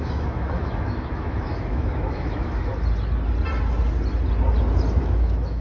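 Outdoor town street ambience: a steady low rumble with faint short high chirps over it.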